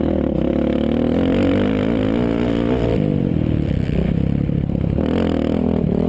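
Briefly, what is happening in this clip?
Motocross bike engine revving up and down over and over as it is raced around a dirt track, heard on board with steady wind noise over it.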